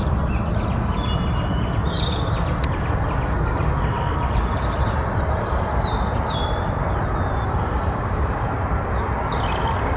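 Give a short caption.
Airbus A330-300 with Rolls-Royce Trent 700 engines on final approach.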